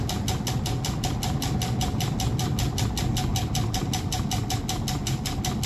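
Homemade solar-powered Stirling engine built from drink cans, running with a steady rhythmic ticking of about five to six beats a second, with a thin steady tone alongside.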